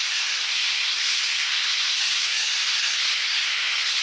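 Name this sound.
steam locomotive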